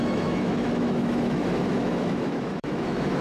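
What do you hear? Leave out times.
Madrid Metro Line 3 train braking into the station.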